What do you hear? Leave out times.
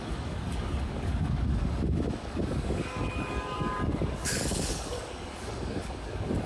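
City street traffic.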